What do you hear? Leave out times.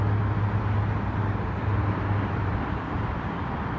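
Airbus A320-family jet on final approach, its engines giving a steady whine over passing road traffic.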